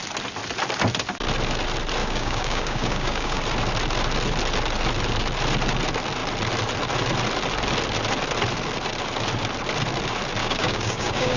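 Heavy rain falling steadily. A few sharp taps come in the first moments, and a low engine hum runs beneath the rain from about a second in.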